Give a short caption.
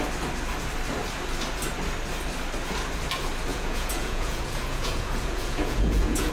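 Cotton power looms running in a mill weaving shed.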